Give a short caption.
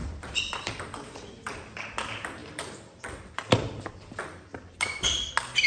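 Table tennis rally: the celluloid-type plastic ball clicking off rackets and table in quick succession, with short squeaks of players' shoes on the wooden hall floor between shots.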